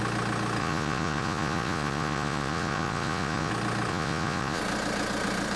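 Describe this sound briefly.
Chevrolet Colorado ZR2's 2.8-litre Duramax four-cylinder turbodiesel idling steadily.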